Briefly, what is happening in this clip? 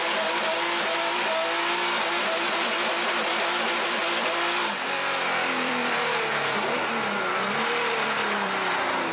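Infiniti G35 drift car's 3.8-litre twin-turbo V6 heard from inside the cabin, revving up and dropping back again and again through a drift run, with the tyres skidding.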